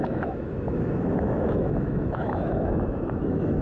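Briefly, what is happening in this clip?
Whitewater rapids rushing and churning close around a kayak, with splashes against the hull and paddle.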